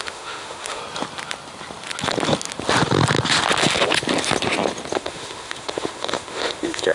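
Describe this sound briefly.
Footsteps and scattered sharp clicks from walking dogs on leashes along a concrete sidewalk.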